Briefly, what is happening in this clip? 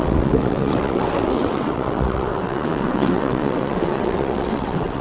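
Sea waves washing and slapping close by, mixed with wind buffeting the microphone. The noise swells and eases unevenly.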